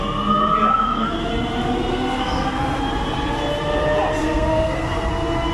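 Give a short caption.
Siemens VAL 208 rubber-tyred metro train accelerating, heard from inside the front of the car.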